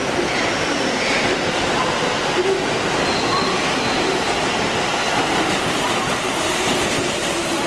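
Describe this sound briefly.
JR West 223 series electric multiple unit pulling out and accelerating.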